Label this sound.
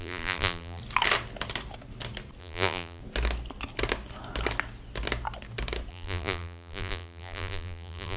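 fingernail tapping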